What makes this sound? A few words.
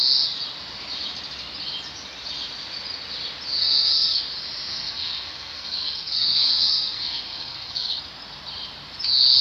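bird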